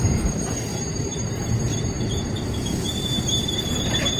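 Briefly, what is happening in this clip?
KRL Commuter Line electric train rolling past with a steady low rumble of wheels on rail.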